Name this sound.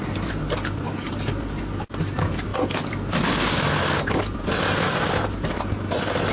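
pouring water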